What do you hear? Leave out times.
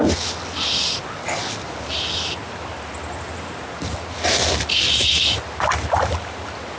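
Fly line being stripped in by hand through the rod guides while playing a hooked trout.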